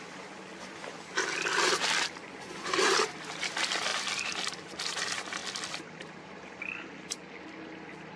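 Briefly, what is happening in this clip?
Paper rustling and crumpling in noisy bursts, with a few sharp clicks, as paper is handled and stuffed into a bellows hive smoker to be lit.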